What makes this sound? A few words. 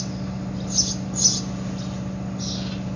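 bird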